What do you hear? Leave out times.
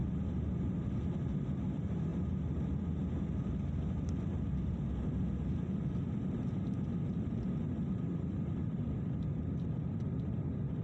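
Airbus A320-family airliner's twin jet engines at takeoff thrust, heard inside the cabin over the wing during the takeoff roll and liftoff: a loud, steady rumble with a faint whine above it.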